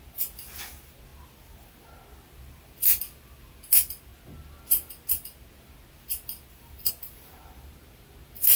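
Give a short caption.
Grooming scissors snipping a dog's fur around the paw: about twenty short, crisp snips at an uneven pace, a few noticeably louder than the rest.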